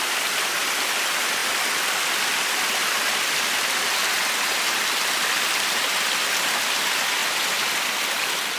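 Small mountain brook running over mossy boulders: a steady, loud rush of water that cuts off suddenly near the end.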